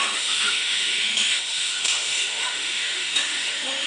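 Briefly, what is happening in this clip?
Green jackfruit, potatoes and spices sizzling in hot oil in a metal kadai as a metal spatula stirs and scrapes them.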